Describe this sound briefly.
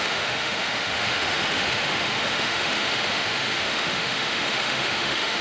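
Diesel engine of a 4-ton Toyota forklift running steadily, while its alternator charges the battery normally, bringing it up to about 14 volts.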